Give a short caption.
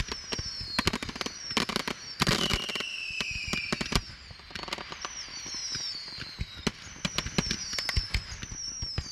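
Fireworks display: dense, continuous bangs and crackling from bursting aerial shells and ground-fired mines, cut through by repeated falling whistles.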